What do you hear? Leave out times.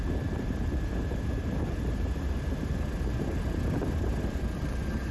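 Turbine helicopter in flight, heard from inside the cabin: a steady low rotor drone with a thin, constant turbine whine. The sound changes abruptly a few times where the shots are cut.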